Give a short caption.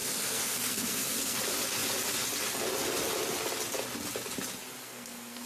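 Shark upright vacuum cleaner running on carpet, its motor giving a steady hum. A rushing, rattling hiss swells several times as the floor head is pushed into the scattered bits of debris, and eases as it pulls back onto bare carpet.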